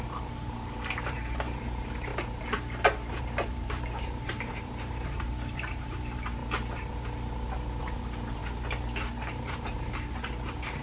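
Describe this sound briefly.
A person eating crunchy food close to the microphone: scattered small crunches, clicks and mouth sounds of chewing, over a steady electrical hum in the room.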